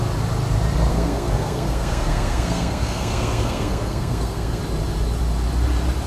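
Steady low rumble of background noise, with a faint hiss above it.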